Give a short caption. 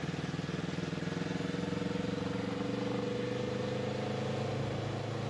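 Motorcycle engine running under way.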